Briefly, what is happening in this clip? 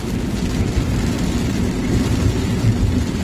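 Steady low engine and road rumble heard from inside a moving vehicle on a wet highway, with heavy rain hitting the windshield.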